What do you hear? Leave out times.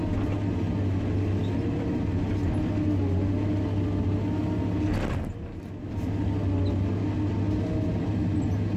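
Caterpillar 318D excavator's diesel engine running steadily under load, heard from inside the cab, with wavering whining tones from the hydraulics as the boom and arm move.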